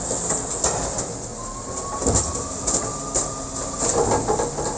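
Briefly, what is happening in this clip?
Side-loader garbage truck's automated arm lifting a wheelie bin, tipping it into the hopper and lowering it again.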